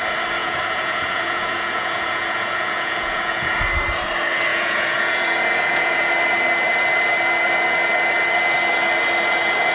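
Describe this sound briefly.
Handheld mini hot air gun running steadily.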